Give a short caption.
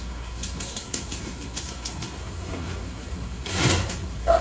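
A chihuahua's claws clicking on a hardwood floor in quick runs of light taps as it trots about.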